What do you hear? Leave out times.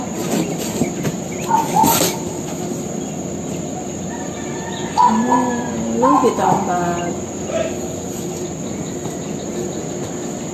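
A cardboard gift box and its contents being handled and closed, with scattered rustles and a few sharp taps and clicks. Behind it runs a steady high-pitched drone.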